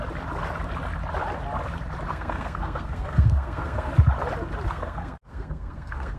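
Legs wading through knee-deep water, a steady sloshing and splashing, with two heavier low thumps about three and four seconds in. The sound cuts out briefly about five seconds in.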